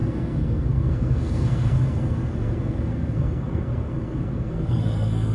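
Steady low rumble of a car's engine and road noise heard from inside the cabin, with a short hiss near the end.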